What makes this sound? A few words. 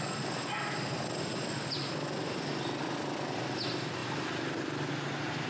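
tennis ball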